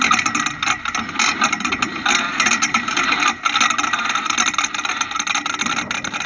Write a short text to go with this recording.
flagstaff, contact mic recording, the city, the country & me: november 25, 2012